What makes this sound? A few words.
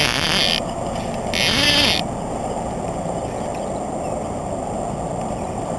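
fly line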